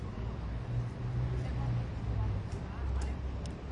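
An egg cracked with one sharp tap on the rim of a small plastic cup, followed by a few faint clicks as the shell is pulled apart, over a steady low rumble.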